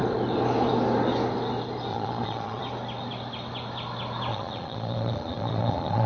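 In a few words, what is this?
engine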